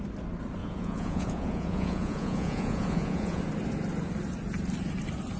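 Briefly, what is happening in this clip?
Water running from the plastic tap of a water drum and splashing over hands being washed, over a steady hum of road traffic.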